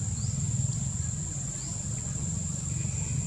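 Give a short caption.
A steady, high-pitched insect drone over a constant low rumble, with faint short chirps here and there.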